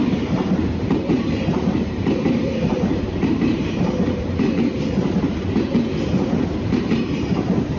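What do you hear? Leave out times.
A train rolling through the station, its wheels clattering rapidly over rail joints and points with a heavy rumble.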